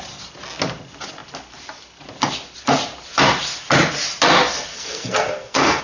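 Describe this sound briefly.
Plastic interior door panel of a Honda Civic rear door being pressed and pushed into place by hand.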